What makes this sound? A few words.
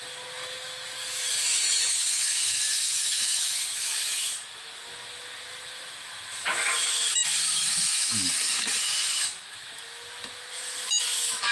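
hiss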